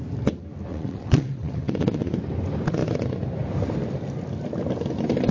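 Fireworks going off: a couple of single sharp bangs, then a quick run of crackling reports about five seconds in, over a steady low rumble.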